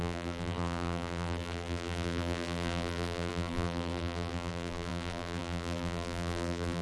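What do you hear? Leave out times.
Small waves breaking and washing up on a sandy beach, a steady rushing noise, with wind buffeting the microphone.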